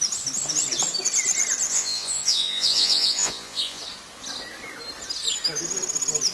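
Songbirds singing: high-pitched chirps and fast trills, repeated phrase after phrase, with a single sharp click about halfway through.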